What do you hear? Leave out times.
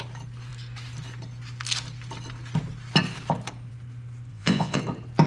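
Metal clanking and rattling as a heavy-truck torque rod is wrenched and worked by hand on its mount. The clanks come one by one and a few ring, over a steady low hum. The rod will not come free because its bolt is seized in the bushing and worn into the mounting plate.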